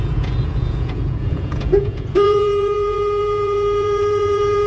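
A vehicle horn gives a short toot about one and a half seconds in, then is held steadily for about two and a half seconds, loud over the low rumble of the truck's running engine.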